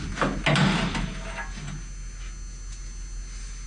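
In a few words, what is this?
fuel hose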